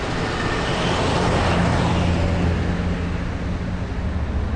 Perugia, Italy - fast traffic in the citycenter